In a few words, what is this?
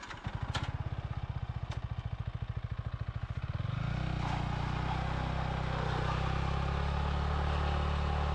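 motorcycle engine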